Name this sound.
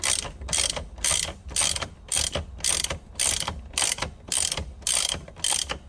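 ratchet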